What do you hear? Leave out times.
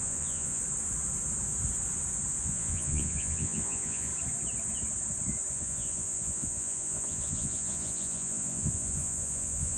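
Steady high-pitched insect chorus of crickets.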